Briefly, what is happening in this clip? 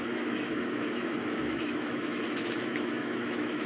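A steady low hum, unchanging throughout.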